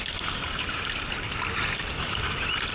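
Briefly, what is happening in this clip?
Kayak paddle strokes splashing and river water rippling and lapping around a racing kayak, a steady wash with many small splashes and drips throughout.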